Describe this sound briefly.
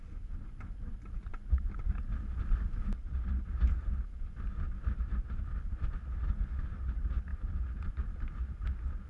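Wind buffeting the camera's microphone: a steady, gusting low rumble, with faint scattered clicks over it.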